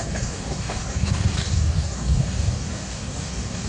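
Low, uneven outdoor rumble that swells briefly in the middle, with faint scattered ticks and rustles above it.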